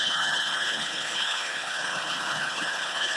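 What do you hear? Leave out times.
Align T-Rex 550e electric helicopter's brushless motor and gear train spinning the rotor head with no main blades fitted, on a bench motor check. A steady whine whose pitch drifts up and down.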